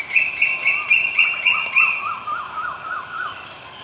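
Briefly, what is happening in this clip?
Wild birds calling. A soft rising note comes first.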